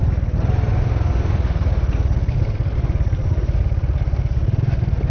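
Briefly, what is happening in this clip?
Motorcycle engine running steadily while riding along a rough dirt track, heard from on the bike, with a steady low rumble.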